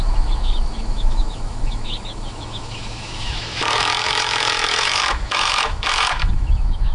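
Cordless drill running against a wooden fence post, driving a fastener: one run of about a second and a half, then two short bursts on the trigger. Birds chirp before it.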